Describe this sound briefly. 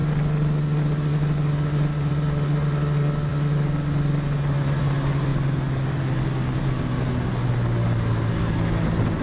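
Quadcopter's electric motors and propellers whining steadily, picked up by the camera mounted on the drone, with rushing air noise.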